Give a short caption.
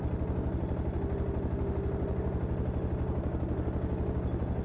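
Deutz F1M414's single-cylinder diesel engine chugging steadily under the driver, heard from the seat.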